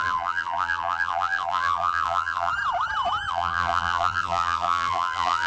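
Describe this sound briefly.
Police car sirens giving short rising whoops, broken by a few horn honks.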